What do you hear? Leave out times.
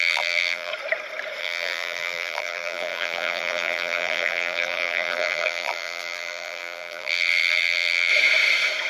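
Scuba regulator breathing underwater.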